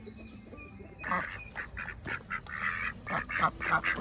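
Several domestic ducks quacking: a fast run of short, loud quacks that starts suddenly about a second in and keeps going.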